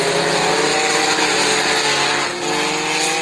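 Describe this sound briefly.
Several four-cylinder mini stock race cars running hard on a dirt oval, their engines revving up and down through the turns in overlapping pitches.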